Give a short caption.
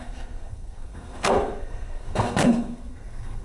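Sharp whacks of homemade prop swords and shields striking cardboard-box armor in a mock swordfight, about six hits at uneven intervals.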